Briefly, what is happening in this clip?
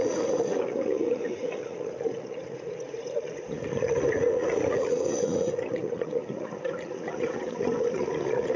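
Scuba breathing through a regulator underwater.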